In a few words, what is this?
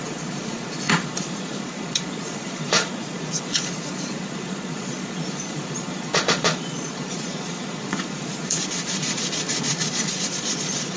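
wipe rubbing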